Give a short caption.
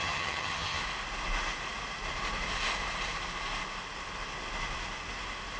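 The Rhine Falls and the churning white water of its basin rushing, heard from close by, with wind buffeting the microphone.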